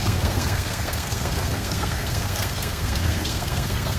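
Steady rain falling and pattering on the ground, an even hiss of water with a low rumble underneath.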